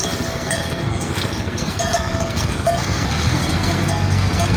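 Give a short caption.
Bells on grazing livestock give short ringing notes now and then.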